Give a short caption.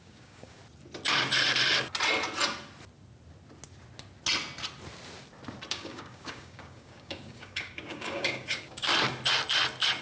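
Metal hand tools and bolts clinking and knocking while bolts are worked through a steel post and table leg, in irregular bursts that include runs of rapid clicking.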